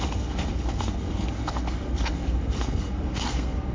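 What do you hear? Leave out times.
Paper banknotes being counted by hand, each bill flicked with a short crisp snap in an irregular run, over a steady low rumble.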